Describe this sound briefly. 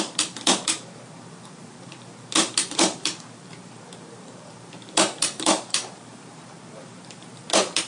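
A 110-style impact punch-down tool snapping as it seats Cat 5e conductors into the IDC terminals of a shielded RJ45 keystone jack.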